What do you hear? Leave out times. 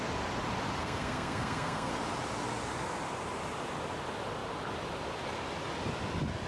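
Steady rushing of a waterfall: water pouring in several streams over rock ledges, a continuous even wash of noise.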